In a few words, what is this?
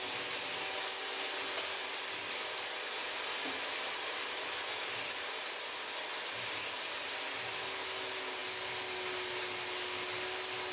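vacuum cleaner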